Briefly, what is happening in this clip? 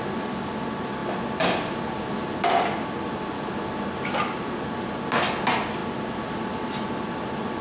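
Waring LiquiLock food processor being taken apart by hand.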